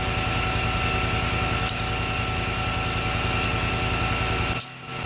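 Steady mechanical hum with a heavy low rumble that drops out about four and a half seconds in, and a few light clinks as steel lifting chains and hooks are unhooked from a battery cell.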